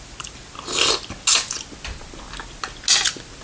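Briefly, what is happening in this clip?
Close-up eating sounds of someone chewing mussel meat.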